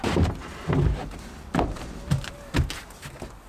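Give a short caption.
A handful of sharp wooden knocks and thumps from the plywood dog house's shingle-covered roof being set and pressed down.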